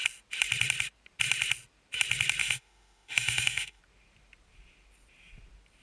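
Airsoft electric gun firing five short full-auto bursts in the first four seconds, each under a second of rapid clicking shots, the last two slightly longer.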